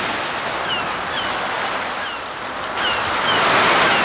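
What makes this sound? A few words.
ocean waves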